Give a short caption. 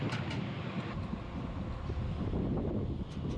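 Wind rushing over the microphone with road noise from riding a bicycle along a road: a loud, continuous rumble.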